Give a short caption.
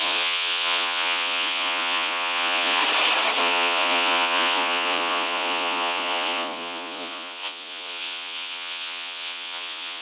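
Steady rushing hiss of a vehicle moving on a wet road in the rain: tyre spray and wind, heard from aboard a truck.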